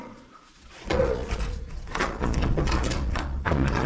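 Hinged wooden wall opener in a barn being opened by hand: a run of wooden knocks, thuds and clatter starting about a second in.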